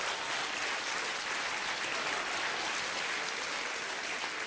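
Live audience applauding steadily, a dense even sound of many hands clapping.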